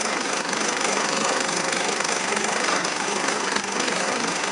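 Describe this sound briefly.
Small engine running steadily under load at a set speed, on its standard fuel.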